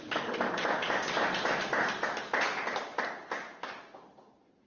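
Small audience applauding, with some claps close by; the applause dies away about four seconds in.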